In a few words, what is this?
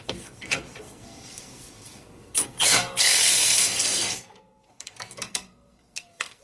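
impact wrench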